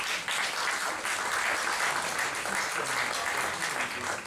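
Small audience applauding, a steady round of hand-clapping that thins out near the end.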